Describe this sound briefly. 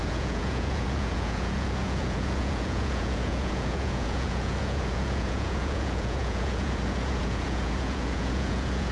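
Cessna 172's piston engine and propeller running steadily in flight: a constant low drone under a broad rushing noise, with no change in power.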